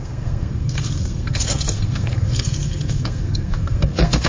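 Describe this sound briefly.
A steady low motor drone with a faint hum in it runs throughout.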